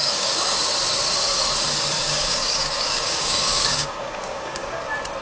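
Small electric precision screwdriver running steadily for about four seconds, driving a camera-mount screw tight on an FPV quad's camera cage, then stopping.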